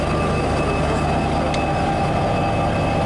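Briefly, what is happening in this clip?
IE 201 Class diesel-electric locomotive's EMD 12-cylinder two-stroke diesel running at low revs as it moves slowly past: a steady low engine hum with a steady whine over it.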